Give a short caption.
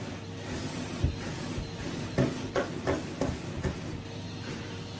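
Numatic Henry vacuum cleaner running steadily, its suction hissing through the hose over a low motor hum.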